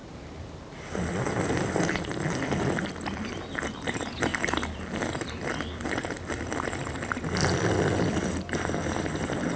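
A person slurping a drink noisily and at length from a mug. It starts about half a second in and goes on with short breaks.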